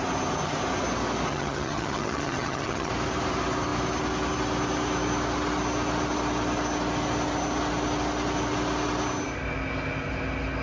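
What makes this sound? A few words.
diesel generator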